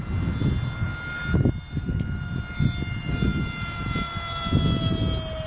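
A ParkZone Stryker F-27Q's brushless electric motor and pusher propeller whining in flight: a steady pitched whine that slowly sags in pitch over the last couple of seconds. Gusty low wind rumble and thumps on the microphone run underneath.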